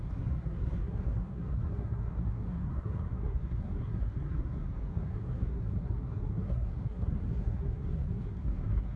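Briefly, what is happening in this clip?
Steady road and engine noise of a car driving on a motorway, heard from inside the cabin.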